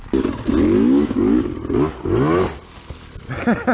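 Dirt bike engine revving up and down in short bursts as the throttle is worked over rocky ground. From about three and a half seconds in, the revs come in quick repeated blips, about three a second.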